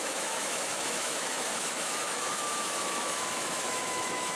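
Steady crowd noise from the stands at a football game, with one long held tone joining about halfway in.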